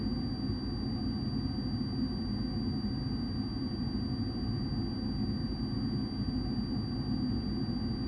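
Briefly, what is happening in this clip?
Furnace draft inducer blower running steadily, with a multimeter's high continuity tone held steady on top: the tone shows that the inducer's vacuum is still holding the pressure switch closed.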